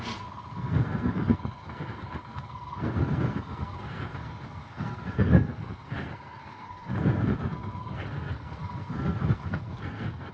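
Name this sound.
motorcycle engine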